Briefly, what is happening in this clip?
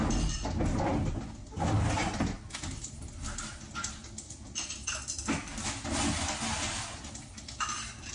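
Ice cubes being handled and dropped into iced coffee.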